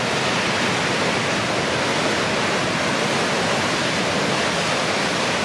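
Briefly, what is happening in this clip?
Cave Falls, a wide, low waterfall on the Fall River, rushing steadily: an even, unbroken noise of falling water.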